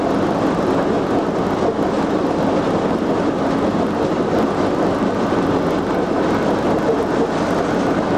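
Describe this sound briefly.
Steady running noise inside the cab of Class 87 electric locomotive 87033 travelling at speed: an even rumble of wheels on rail and machinery.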